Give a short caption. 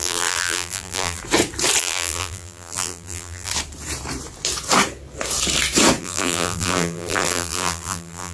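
Glossy slime mixed with clay and studded with small foam beads, squeezed and stretched by hands.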